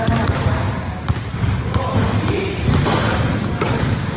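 Basketball bouncing on a hard gym floor: about six or seven sharp bounces at uneven intervals.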